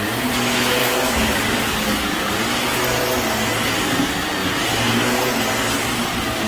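Shark upright vacuum cleaner running steadily on a shag rug, its motor pitch wavering slightly up and down as it is pushed back and forth.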